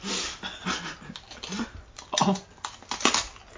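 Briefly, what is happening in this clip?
Hard Japanese rice crackers being snapped apart and bitten into, giving several sharp, brittle crunches with small crackling clicks between.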